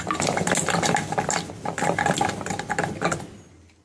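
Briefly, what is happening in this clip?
Chopped green beans tipped into a pot of lentils, tomatoes and water.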